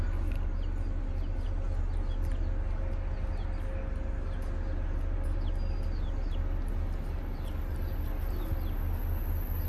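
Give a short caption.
Background ambience: a steady low hum with faint, short, high chirps scattered throughout.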